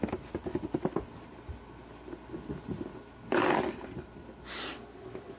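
Kitten play at a plastic cat scratcher toy with a ball track: a quick run of clicks and rattles early on, a few scattered taps, then a loud short scuffing scrape about three and a half seconds in and a shorter one a second later.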